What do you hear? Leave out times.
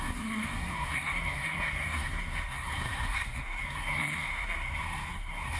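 Onboard sound of a 2012 Zero S ZF9 electric motorcycle at racing speed: steady wind rush over the microphone with the electric motor's thin whine.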